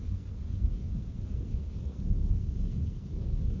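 Steady low rumble like rolling thunder, with a faint rain-like hiss above it.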